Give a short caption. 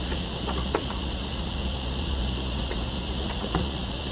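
Scattered small clicks and knocks of plastic parts being pushed and snapped into place on a sushi machine, over a steady background hum.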